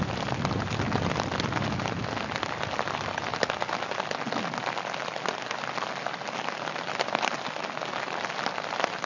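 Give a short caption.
Steady rain falling, with many separate drops tapping on a nylon tarp.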